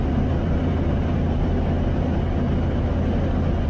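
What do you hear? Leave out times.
Apollo Fox ultralight aircraft's engine and propeller droning steadily in flight, heard from inside the cockpit at an unchanging pitch.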